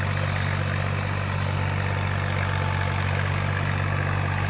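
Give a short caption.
Farm tractor's diesel engine running steadily while puddling a flooded paddy field with cage wheels fitted to its rear wheels.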